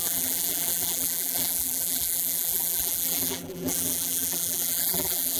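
Cutting torch hissing steadily as it cuts through the steel of an excavator bucket, with a brief drop in the hiss about three and a half seconds in as the cut pauses.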